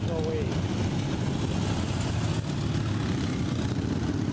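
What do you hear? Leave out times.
Many motorcycles and ATVs running past in a parade.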